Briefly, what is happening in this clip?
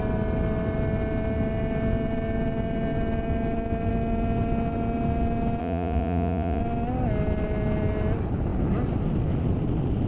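Tuned 80cc Italkit two-stroke Derbi motorcycle engine running hard at high revs on the road, its pitch slowly climbing.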